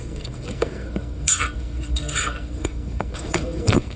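Metallic clinks, scrapes and a few sharp clicks from the cast housing and rotor of a Federal Model 2 air raid siren being handled during reassembly, the clicks coming close together near the end.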